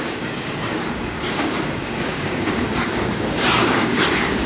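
Double-stack container well cars of a freight train rolling past on steel rails: steady wheel-on-rail rumble and clatter. It grows louder and harsher for a moment near the end.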